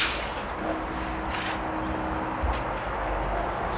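Steady outdoor background rumble, with two brief swishing sounds about half a second and one and a half seconds in.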